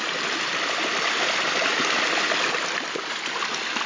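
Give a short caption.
Steady rush of flowing stream water.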